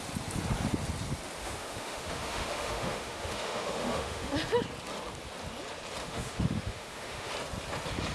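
Wind gusting against the microphone in uneven low rumbles, over the steady wash of sea surf.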